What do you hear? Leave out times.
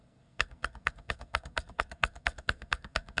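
Mechanical keyboard sound test: a fully modded Klim Shift / CIY X79 with Douyu Orange 50 g tactile switches and MG Dawn SA-profile keycaps.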